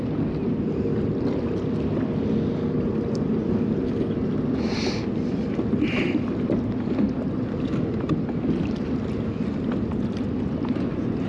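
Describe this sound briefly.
Steady wind on the microphone and water moving around a sit-on-top kayak.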